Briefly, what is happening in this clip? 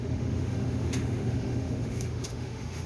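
Steady low machine hum, with scattered light clicks and crinkles as bagged produce is handled.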